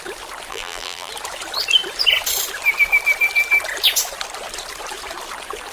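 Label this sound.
bird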